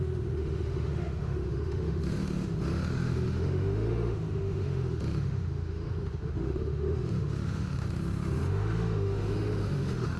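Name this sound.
motorcycle engine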